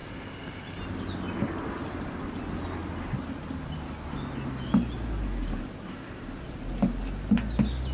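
Knife cutting through dough and knocking on a metal tray: one sharp tap about five seconds in and three more close together near the end. Faint birdsong chirps in the background.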